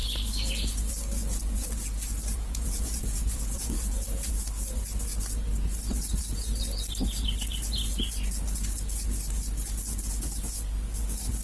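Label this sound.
bird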